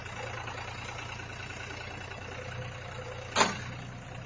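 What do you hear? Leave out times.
Compact farm tractor's engine running steadily while it drives a rear-mounted log winch.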